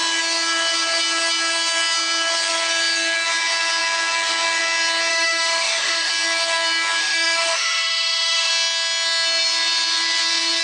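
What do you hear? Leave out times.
Bosch GOP 250 CE oscillating multi-tool running with a delta sanding plate, its sandpaper pad rubbing on wood. It makes a steady, even buzz that holds one pitch.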